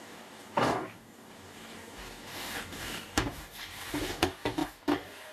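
A black metal hob ring knocking and clattering against a stainless steel sink as it is scrubbed with a scourer, over a running tap. There is one knock about a second in and a quick run of knocks near the end.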